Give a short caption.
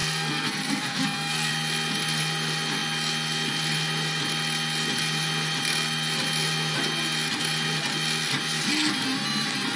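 Mendel Orca 3D printer running its first test print: the stepper motors whine in steady tones as the extruder carriage and bed move.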